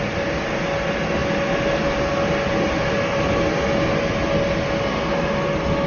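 Rc6 electric locomotive pulling a train slowly out of the station: a steady low rumble with a held mid-pitched hum, which stops shortly before the end.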